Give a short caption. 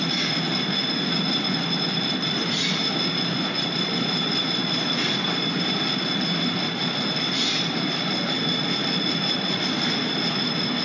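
Overhead line-shaft belt drive running.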